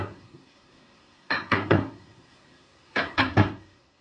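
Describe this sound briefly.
Wooden mallet striking a carving gouge into a wood relief panel.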